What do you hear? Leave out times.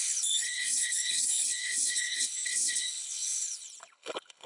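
Trim router running at high speed with a high-pitched whine, routing into a hardwood board.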